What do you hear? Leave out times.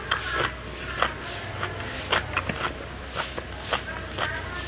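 Close-miked eating: a person chewing mouthfuls of rice and kofta curry eaten by hand.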